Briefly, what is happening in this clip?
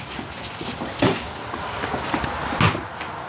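Boxing gloves landing punches in sparring: three sharp thuds.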